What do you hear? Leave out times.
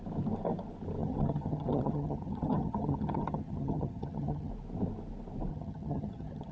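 Muffled rumble and irregular knocks of a Hobie fishing kayak under way.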